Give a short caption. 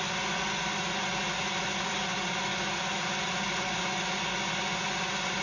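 Electric food processor chopping raw chicken with onion, bread and spices into a fine kofta mince. After a few small clicks as the lid and pusher are fitted.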